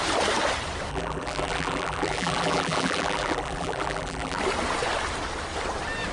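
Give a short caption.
Small ocean waves breaking and washing up a sandy beach: a steady surf noise that swells several times as waves break.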